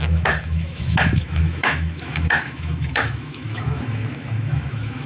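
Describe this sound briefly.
Six sharp metallic clinks, each ringing briefly.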